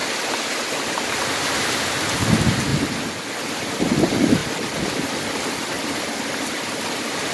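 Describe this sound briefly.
Heavy rain pouring steadily during a thunderstorm.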